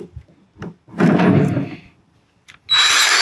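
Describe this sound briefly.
Cordless grease gun pumping grease into the grease fitting of a newly fitted PTO universal joint: a few light clicks of the coupler being worked onto the fitting.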